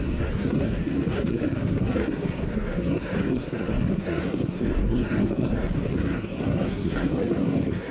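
Mountain bike ridden over snow: a steady rough rumble of tyres and frame with many small knocks, and wind buffeting the camera microphone. A faint higher sound repeats about three times a second.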